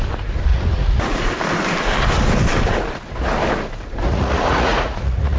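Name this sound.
skiing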